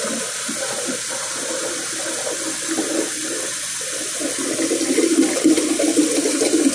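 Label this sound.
sink water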